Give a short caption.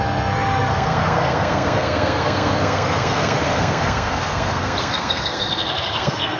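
A Renault Mégane coupé driving slowly along an unpaved road and passing close: steady engine and tyre noise on gravel.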